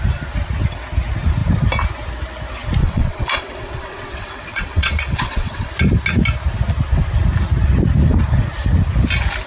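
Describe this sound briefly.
Wind buffeting the microphone in uneven gusts, with scattered sharp knocks and clinks of bricks being handled.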